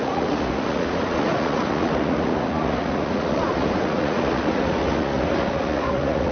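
Wind buffeting the microphone over the rush of surf at an ocean inlet, with the faint steady drone of boat engines underneath.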